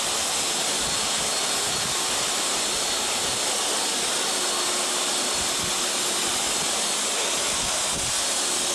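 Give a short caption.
An aluminium-profile CNC drilling and milling machine running, with a steady loud hiss and a faint steady high tone.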